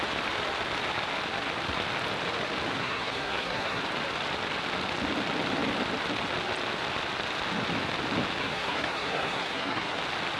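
Heavy rain falling steadily, a dense, even hiss of drops with no letup.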